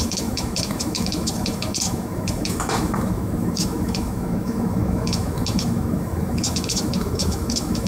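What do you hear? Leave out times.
Tuxedo cat chattering at prey it sees.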